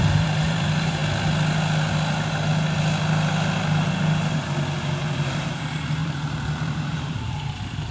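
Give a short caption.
Ford 7740 tractor's diesel engine running steadily under load while pulling a three-disc plough through hard, dry soil.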